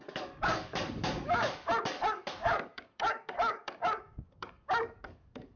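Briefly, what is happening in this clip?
German Shepherd barking in quick bursts.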